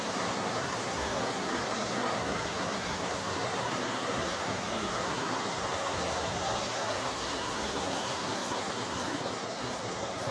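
Shallow river rushing over stones and a riffle: a steady, loud hiss of running water.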